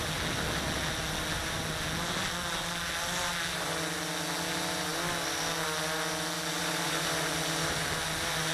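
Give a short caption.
X650F quadcopter's electric motors and propellers whirring steadily.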